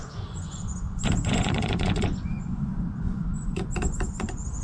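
Small mechanical clicks from handling the air rifle and its scope: a quick run of clicks lasting about a second, then a few separate clicks near the end, over a steady low rumble.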